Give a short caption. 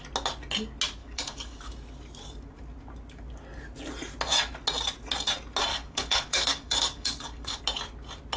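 Chopsticks clicking and scraping against a bowl while eating, in quick runs of taps with quieter gaps between.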